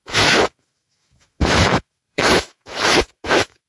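ASMR ear-cleaning sounds, close-miked: about five short, scratchy rubbing strokes, each under half a second, with dead-silent gaps between them.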